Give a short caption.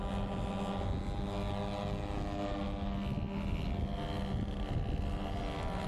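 Several radio-controlled aerobatic airplanes flying together, their engines and propellers running as a steady drone. Several engine pitches overlap and slowly rise and fall as the planes throttle and manoeuvre.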